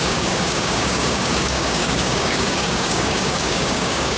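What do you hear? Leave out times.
Steady rain falling, heard from under a carport roof.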